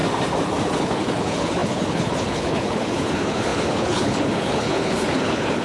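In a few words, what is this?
freight train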